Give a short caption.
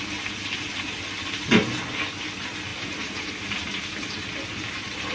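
Melted butter with spices sizzling gently in a pan as halved boiled eggs are laid in.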